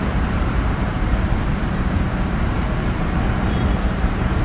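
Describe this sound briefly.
Steady road traffic noise: a continuous low rumble with no distinct events.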